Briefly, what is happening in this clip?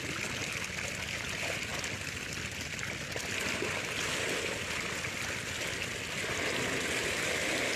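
Water splashing and sloshing as men wade and work fish out of a bamboo fence trap by hand and basket, with voices talking.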